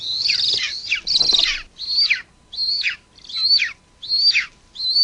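Golden eagle nestling begging: a series of thin, high-pitched calls about one and a half a second, each sliding downward in pitch.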